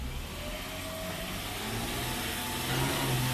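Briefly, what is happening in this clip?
2008 Mercedes-Benz E-Class engine and drivetrain running on a test, the raised rear wheel spinning in gear.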